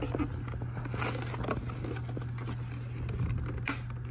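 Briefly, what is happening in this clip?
Handling of a toy playset's box and packaging.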